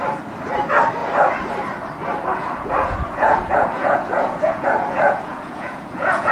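Dogs barking in the distance, faint and repeated in irregular runs, with one louder bark about six seconds in.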